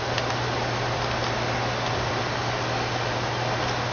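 A steady background hum and hiss, with a sharp click at the very start and a few faint plastic clicks as the pieces of a 2x2 puzzle cube are handled and fitted together.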